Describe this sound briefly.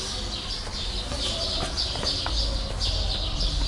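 Small birds chirping in a steady, busy chatter, with a low steady hum underneath.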